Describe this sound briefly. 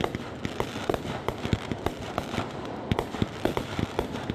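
Fireworks going off. A few single bangs and a fading hiss come first.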